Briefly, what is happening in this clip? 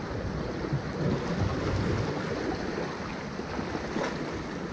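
Small waves sloshing and washing against the rocks of a jetty, with wind buffeting the microphone.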